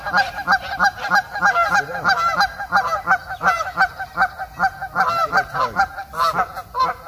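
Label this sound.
geese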